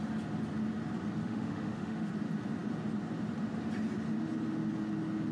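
Bus cabin noise while cruising on a highway: a steady low engine drone and road noise, with a steady hum joining about three and a half seconds in.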